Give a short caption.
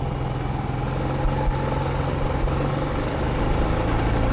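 Small motorcycle's engine running under way, with wind rushing over the action camera's microphone.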